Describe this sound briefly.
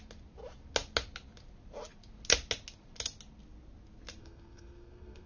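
Irregular small clicks and crackles as fingers peel the adhesive tape off a laptop LCD panel's display cable connector.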